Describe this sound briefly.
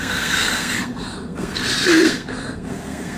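A child huffing warm breath into her cupped hands, about ten breathy puffs, a few with a little voice in them.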